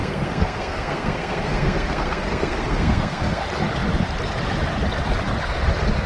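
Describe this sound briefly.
Wind buffeting the microphone: a steady rushing noise with an uneven, gusty low rumble.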